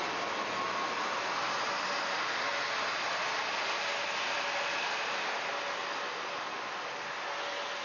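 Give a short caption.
A train passing at speed.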